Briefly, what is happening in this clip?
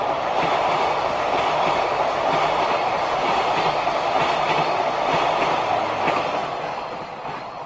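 Freight container train hauled by a JR Freight EF210 electric locomotive passing close by, its wheels clattering on the rails.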